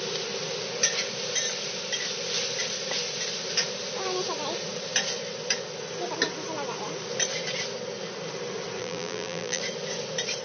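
Pork pieces sizzling in hot oil in a wok while a spatula stirs and scrapes them, with irregular sharp clicks of the spatula against the pan.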